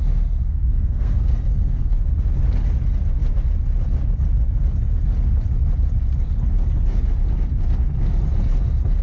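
Engine and road noise inside a moving van's cabin: a steady low drone with no breaks.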